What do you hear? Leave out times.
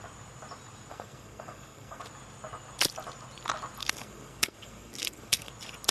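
Red gelatin (Jello) being squashed on pavement under a football boot and squeezed by hand.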